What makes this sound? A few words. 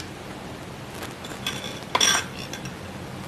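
whisk and plate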